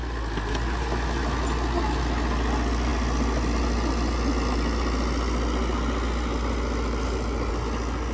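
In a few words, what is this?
diesel engine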